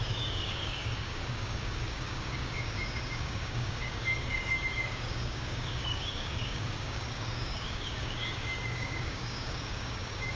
種瓜坑, 埔里鎮桃米里, Nantou County - Stream and Birds
Bird sounds, in the woods, Stream sound